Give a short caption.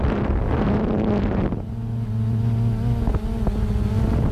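Camera drone's propellers and motors buzzing loudly close to the microphone, their pitch stepping up and down as the motors adjust, with wind noise over it.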